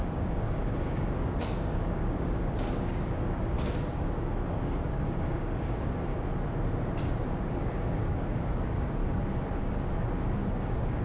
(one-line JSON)
{"title": "Oberkassel, Düsseldorf, Deutschland - Düsseldorf, Opera rehearsal stage, studio 3", "date": "2012-12-15 15:30:00", "description": "Inside the rehearsal building of the Deutsche Oper am Rhein, at studio 3.\nThe sound of the room ventilation plus\nThe sound of the room ventilation with accent sounds from the roof construction as water bladders unregular on the top.\nThis recording is part of the intermedia sound art exhibition project - sonic states\nsoundmap nrw -topographic field recordings, social ambiences and art places", "latitude": "51.24", "longitude": "6.74", "altitude": "40", "timezone": "Europe/Berlin"}